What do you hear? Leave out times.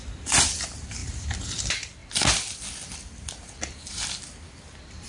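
Banana stalk being stripped by hand: a run of crisp snaps and fibrous tearing as layers are cut and pulled off.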